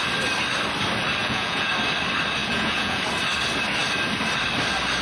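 Wine bottling line running: conveyor and machinery in a steady clatter, with frequent short clicks and clinks of glass bottles.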